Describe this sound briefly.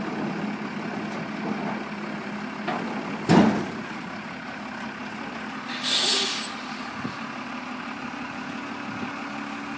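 Heavy diesel tractor truck idling steadily.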